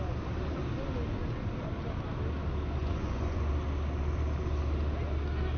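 Diesel engine of a police water cannon truck running close by: a steady low drone that grows stronger about two and a half seconds in, over a general haze of outdoor noise.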